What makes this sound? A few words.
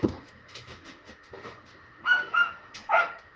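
dog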